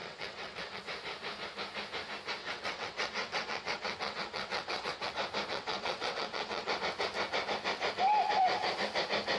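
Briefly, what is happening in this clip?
Midland 4F 0-6-0 steam locomotive No 43924 working hard on its approach: its chimney exhaust beats in a rapid, even rhythm that grows steadily louder.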